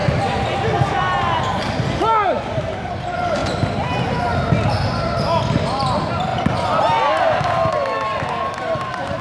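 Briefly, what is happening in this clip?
Basketball being dribbled and sneakers squeaking on a hardwood court, with players and spectators calling out, all echoing in a large gym.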